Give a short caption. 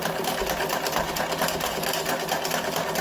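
Domestic sewing machine running fast in free-motion embroidery with a darning foot, its needle stitching rapidly through thick pressed corrugated cardboard in a steady run of stitches.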